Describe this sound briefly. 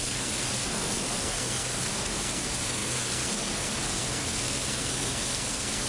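Flash Fire jet truck's twin jet engines running steadily: a loud, even rushing noise with a low hum beneath it, holding the same level throughout.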